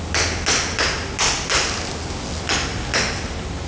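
Chalk on a chalkboard: sharp taps, each with a short high scrape, as line segments of a zigzag are drawn. Five come quickly in the first two seconds, then a few more, spaced further apart.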